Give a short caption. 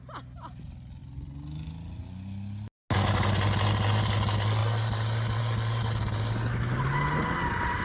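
Holden VY Commodore's engine revving hard through a skid on grass, the rear wheels spinning in their own smoke.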